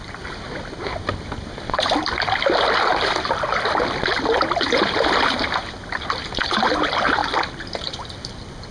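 Kayak paddle strokes in calm water: blades dipping and pulling, with splashes and drips running off them, starting about two seconds in and stopping about seven and a half seconds in.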